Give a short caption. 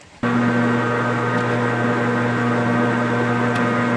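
Metal lathe running steadily, its motor giving a constant hum, while single-point threading the inside of an aluminum cap.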